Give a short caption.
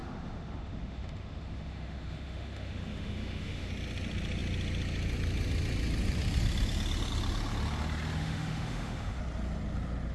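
A car driving past on the street.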